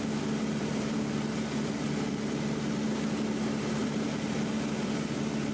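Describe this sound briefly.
Cessna 172's piston engine and propeller running at a steady cruise, heard from inside the cabin as a loud, unchanging drone.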